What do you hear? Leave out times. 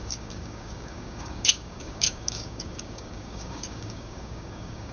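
Stacked bangles on the wrists clinking in dozens of short, irregular jingles as the hands pick up and set small beads.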